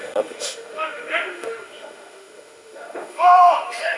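Scattered voices of players and spectators at a football match, with a sharp knock about a third of a second in and a loud, short shout near the end.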